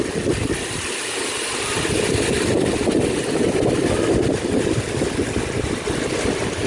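Thick red chili sauce with chicken simmering in a wok, bubbling and popping irregularly over a steady rushing noise.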